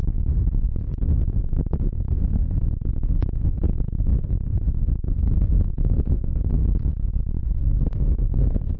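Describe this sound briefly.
Strong wind buffeting the microphone: a steady, loud low rumble.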